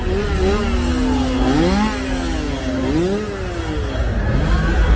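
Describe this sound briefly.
Chainsaw engine revved up and down over and over, its pitch rising and falling in waves.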